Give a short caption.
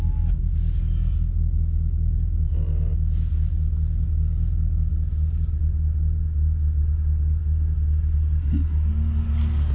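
Chevrolet Camaro's engine idling, a steady low rumble heard from inside the cabin.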